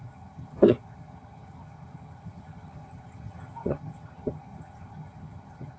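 A steady electrical hum with a few short, soft knocks, the loudest about a second in and others near four, four and a half and six seconds.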